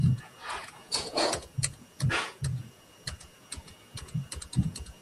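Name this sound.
computer keyboard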